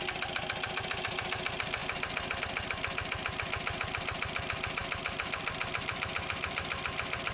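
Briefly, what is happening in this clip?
Vintage Lister single-cylinder air-cooled stationary diesel engines, a 1983 LT1 close up with a 1955 LD1 alongside, running steadily with a fast, even firing beat.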